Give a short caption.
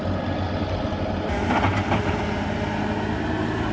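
Caterpillar 320B tracked excavator's diesel engine running under load while it digs, with a whine that rises and falls as the boom and bucket move.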